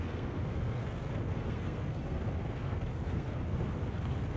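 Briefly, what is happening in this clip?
Steady wind rush on the microphone from riding a Kawasaki Ninja 400 at road speed, with the bike's parallel-twin engine and road noise mixed in underneath. It is heaviest at the low end and keeps an even level throughout.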